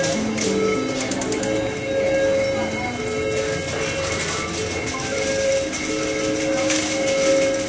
Casino Noise
Various noises recorded in casino's mixed together.
Casino-background, slot-machine